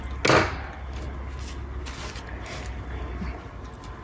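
Small hand snips cutting a fabric flap on a book page: one short, crisp snip about half a second in, followed by faint handling sounds of the fabric.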